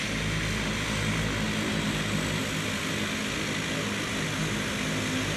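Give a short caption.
A QantasLink Dash 8-300's twin turboprop engines and propellers running steadily as the aircraft taxis, a continuous propeller drone.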